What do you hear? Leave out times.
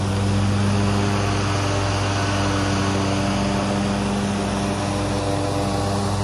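Stand-on commercial lawn mower's engine running steadily under mowing load.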